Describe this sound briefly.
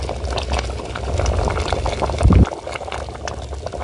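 Dal dhokli simmering in an aluminium pot, a steady crackly bubbling with a low rumble underneath.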